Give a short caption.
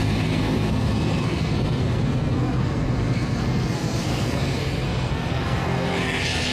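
Road traffic: a continuous rumble of engines and tyres.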